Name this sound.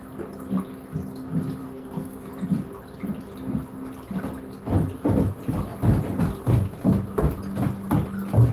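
footsteps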